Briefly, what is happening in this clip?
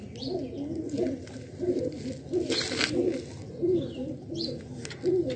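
A flock of domestic pigeons cooing, many low warbling calls overlapping without a break, with an occasional short sharp noise among them.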